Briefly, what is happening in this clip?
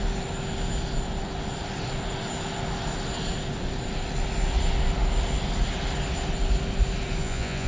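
Steady turbine whine from a parked jet airliner: a constant high thin tone and a mid-pitched hum over rushing noise.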